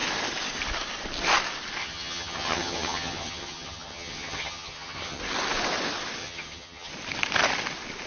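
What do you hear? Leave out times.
Skis carving and scraping over packed snow through a series of turns, the hiss swelling and fading with each turn, with wind on the microphone.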